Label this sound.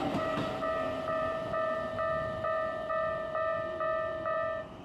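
crossing bell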